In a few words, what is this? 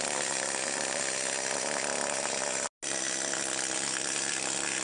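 welder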